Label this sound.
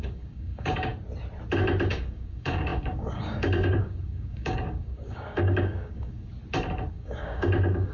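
suspension straps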